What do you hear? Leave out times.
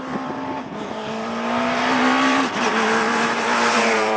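Rally car approaching at speed and passing close.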